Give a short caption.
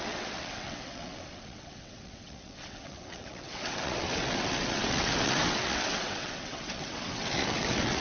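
Small ocean waves breaking and washing up a sandy shore.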